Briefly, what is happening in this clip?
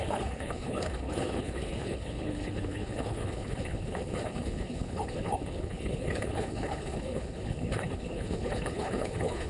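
Ford Ranger prerunner truck driving fast over a dirt trail: engine running under load with steady wind and road noise on a hood-mounted camera.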